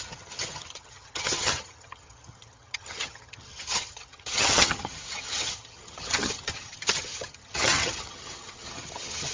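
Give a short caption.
Plastic trash bags, plastic wrap and cardboard rustling and crinkling in irregular bursts as hands rummage through garbage in a dumpster.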